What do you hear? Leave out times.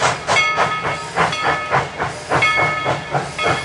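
Tweetsie Railroad's narrow-gauge steam locomotive No. 190 working.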